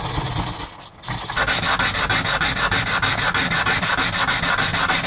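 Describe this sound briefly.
Sandpaper rubbed by hand over the steel head of an axe, sanding out grinder scratches.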